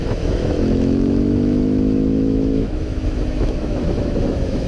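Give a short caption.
KTM 690 SMC R supermoto's single-cylinder engine under way, revving up and easing off again and again. Its pitch climbs in several spells, each one ending in a drop.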